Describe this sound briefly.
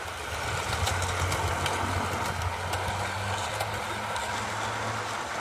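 Model railway train running past on its track: a low electric-motor hum with light clicks of the wheels over rail joints.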